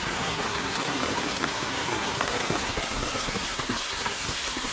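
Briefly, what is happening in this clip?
Heavy rain pouring steadily, with many scattered drips and splashes ticking through the hiss.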